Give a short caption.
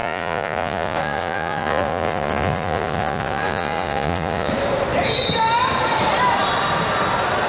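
Basketball bouncing on a hardwood gym floor during a game, among the voices of players and onlookers echoing in a large hall.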